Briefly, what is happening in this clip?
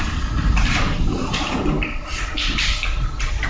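Rustling and light knocks of papers and small objects being handled on a table, in irregular short bursts over a steady low room hum.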